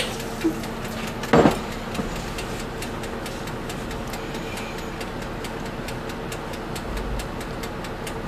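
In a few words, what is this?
water tap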